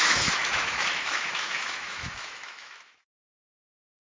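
An audience applauding, the clapping fading out and ending about three seconds in.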